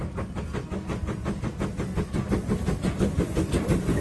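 Steam locomotive No. 5542, a GWR small prairie tank, running towards and over the microphone. A rapid, even run of beats sits over a heavy rumble and gets louder, loudest as the engine passes overhead about three and a half seconds in.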